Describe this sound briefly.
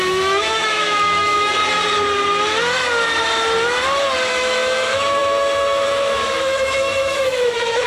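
Brushless electric motor of an FTX radio-controlled boat whining, its pitch rising and falling with the throttle.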